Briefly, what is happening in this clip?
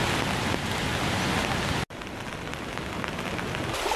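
Rain falling steadily, with the patter and clicks of drops.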